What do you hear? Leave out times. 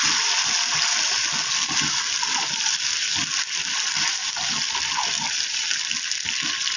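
Egg and onions sizzling in hot oil in a wok over a gas flame: a steady hiss with scattered crackles and pops, and now and then the scrape of a spatula in the pan.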